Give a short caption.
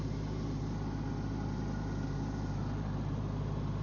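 1987 Huskee garden tractor's engine running steadily, heard close to the hood.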